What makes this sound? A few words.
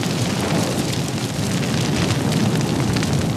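grass fire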